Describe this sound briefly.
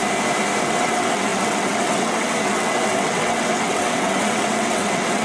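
Recorded vacuum cleaner motor hum mixed with white noise, running steadily without change: a few steady tones over an even hiss.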